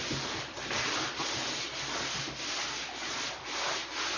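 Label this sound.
dog sniffing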